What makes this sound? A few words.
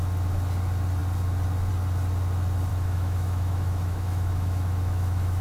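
hum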